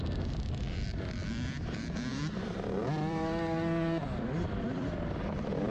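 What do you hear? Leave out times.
Small two-stroke youth motocross bike engine being ridden hard on a dirt track. The pitch climbs and drops again and again as the throttle is opened and shut through shifts, corners and jumps.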